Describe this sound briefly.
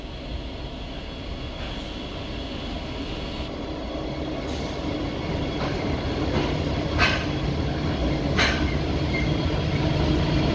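Diesel-electric freight locomotives (a BL class leading two 82 class) passing close by. Their engine drone grows steadily louder as they approach and go past.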